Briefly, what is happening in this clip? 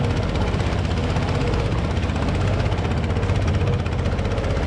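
Small engine of an outrigger fishing canoe running steadily while the boat is under way, with water rushing past the hull.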